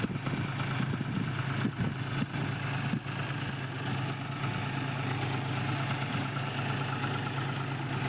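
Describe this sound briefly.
John Deere 5036 D tractor's three-cylinder diesel engine running steadily under heavy load as it pulls a loaded trailer up a slope.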